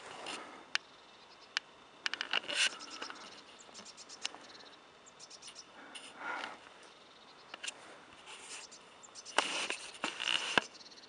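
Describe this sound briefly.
Gritty crunching and scraping underfoot on a debris-strewn concrete floor, in irregular bursts mixed with scattered small clicks.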